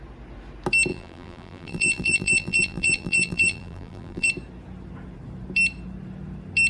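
Hyperion EOS 0606i hobby battery charger giving short, high keypress beeps as its buttons are pressed to set it to NiCd charging: one beep with a click of the button, then a quick run of about seven beeps at about four a second, then three single beeps about a second apart.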